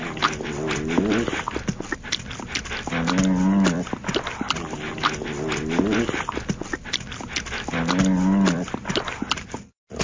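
English bulldog puppy making low, moaning, moo-like groans, one every two seconds or so, with wet smacking clicks from its licking between them. The sound cuts out completely for a moment near the end.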